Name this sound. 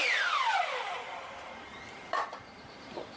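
miter saw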